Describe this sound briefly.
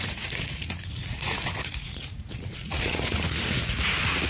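Crinkling and crunching of dry leaf litter and forest debris, with frequent small snaps, as mushrooms are picked from the forest floor.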